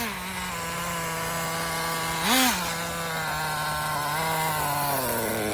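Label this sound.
nitro RC engine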